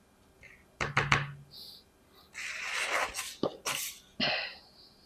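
Folded paper pamphlet being handled and unfolded on a table: a few quick knocks about half a second in, then paper rustling and crinkling with a couple of sharp clicks.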